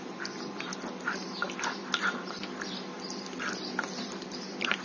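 Yogurt-marinated chicken pieces being stirred and turned with a spoon in a glass bowl: wet squelching with irregular small clicks and squishes.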